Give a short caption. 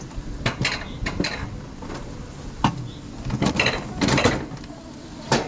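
Summer toboggan sled running along its metal track: a steady low rumble from the wheels.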